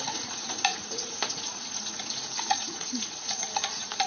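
Chopped onions sizzling steadily in hot oil in a kadhai. A spoon clinks and scrapes against a glass dish several times.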